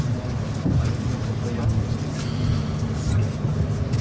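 Two sharp knocks a little under a second apart as the lectern microphones are handled, over a steady low hum and faint murmur of voices from the people around.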